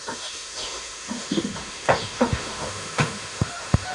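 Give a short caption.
Cats eating dry kibble, giving irregular sharp crunching clicks.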